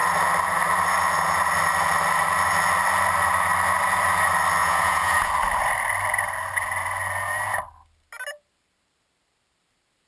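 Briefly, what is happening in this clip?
350 QX quadcopter's electric motors and propellers running, heard from its onboard camera as a steady buzzing whine.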